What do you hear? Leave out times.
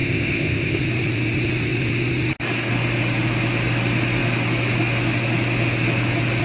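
Steady mechanical hum of a Longer Ray 5 10 W diode laser engraver running an engraving job.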